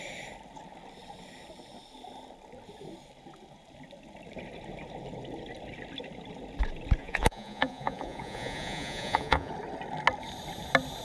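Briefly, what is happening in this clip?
Underwater sound through a camera's waterproof housing.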